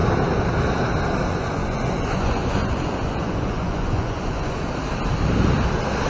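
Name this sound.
ocean waves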